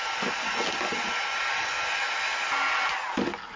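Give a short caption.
A handheld heat gun blowing hot air onto grey PVC pipe to soften it for bending.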